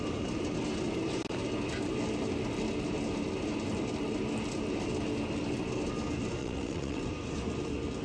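Welding positioner's electric tilt drive, motor and gearbox, starting abruptly and running at its single fixed speed as the table tilts: a steady mechanical hum.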